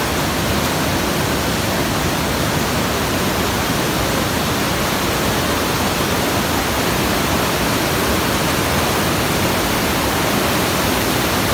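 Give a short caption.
Steady, even rush of white water cascading into a rocky plunge pool.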